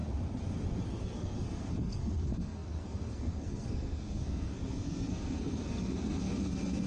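Siemens Desiro Class 450 electric multiple unit moving slowly along the platform, a steady rumble of wheels and running gear that grows louder near the end.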